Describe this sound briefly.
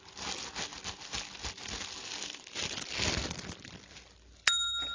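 Thin plastic crinkling and rustling as gloved hands handle plastic food packaging.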